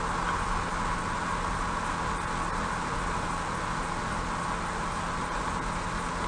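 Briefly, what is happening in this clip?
Steady road and engine noise inside a car cruising at about 72 km/h on a highway.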